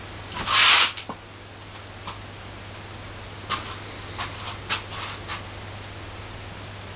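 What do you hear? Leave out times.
Steady recording hiss and a low hum, broken by a few short handling sounds of hands working pizza toppings and reaching among bowls on the counter.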